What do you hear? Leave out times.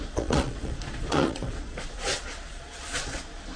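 A string of separate plastic clicks and knocks as an appliance's electric plug is pushed into a multi-socket power strip and handled.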